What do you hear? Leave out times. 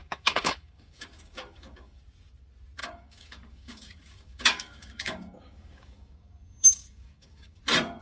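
Scattered clanks and knocks of gloved hands and tools working a truck's stainless exhaust pipe and band clamp loose.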